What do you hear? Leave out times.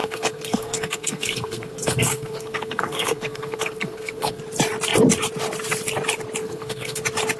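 Close-miked eating: wet chewing, lip smacking and mouth clicks as rice and fried fish are eaten by hand, with fingers squishing through the food and a few sharper clicks. A steady faint hum runs underneath.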